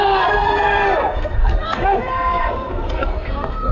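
Several high women's voices shouting and cheering in a goal celebration, over a low rumble. The sound cuts off abruptly just before the end.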